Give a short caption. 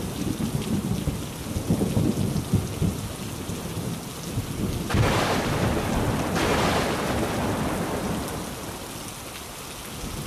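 Heavy rain falling steadily with rolling thunder.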